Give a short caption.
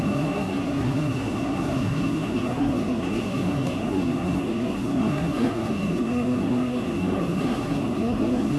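Steady mechanical hum of a hydraulic press's motor-driven pump running.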